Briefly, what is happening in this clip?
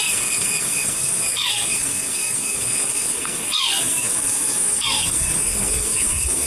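Summer meadow insects droning steadily.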